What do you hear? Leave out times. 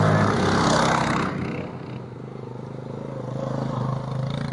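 ATV engine running on a trail ride, with a steady engine note.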